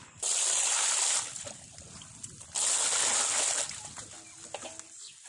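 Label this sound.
water splashing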